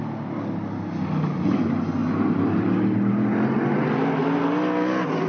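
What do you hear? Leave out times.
Engine of a NASCAR modified race car running laps on a short oval track. Its pitch climbs and falls several times as it accelerates and lifts through the turns.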